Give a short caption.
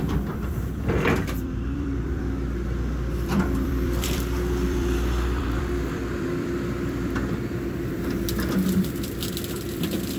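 Cat 314E excavator's diesel engine running steadily under work, with a number of sharp cracks and snaps of branches and brush breaking scattered through.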